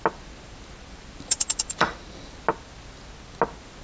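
Chess.com move sounds as pieces are played in a fast bullet game: short wooden clacks, four of them spaced unevenly. About one and a half seconds in comes a quick run of five sharper, brighter clicks.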